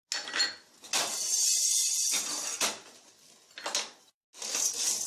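Dry chana dal poured into a dry pan, the hard grains rattling onto it in several bursts, with a few sharp clicks of the pan.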